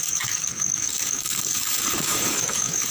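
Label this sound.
handling noise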